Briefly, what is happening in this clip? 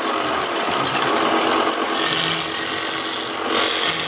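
Belt-driven wood lathe running, with a steady motor hum under the scraping rasp of a hand chisel cutting into a spinning wooden cot leg. The rasp rises and falls as the chisel is pressed in and eased off.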